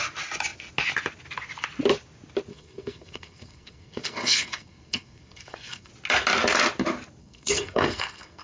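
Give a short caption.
Pens and a pen case handled on a tabletop: scattered light clicks and clinks as they are picked up and set down.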